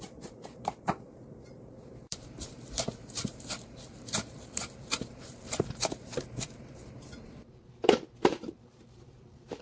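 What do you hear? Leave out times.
A knife taps quickly on a wooden cutting board as garlic cloves are sliced.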